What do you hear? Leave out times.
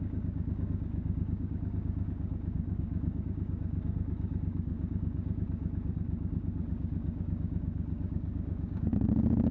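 Triumph Scrambler 1200 XC's parallel-twin engine slowing down from speed.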